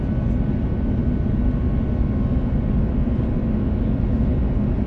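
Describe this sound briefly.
Airbus A350 cabin noise on approach: the Rolls-Royce Trent XWB turbofans and rushing air heard from inside the cabin as a deep, even rumble with a faint steady whine above it.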